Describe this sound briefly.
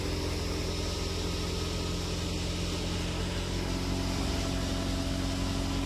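Tractor-driven Dogar thresher running steadily under load: the Fiat 640 tractor's diesel engine and the spinning threshing drum make a continuous machine drone.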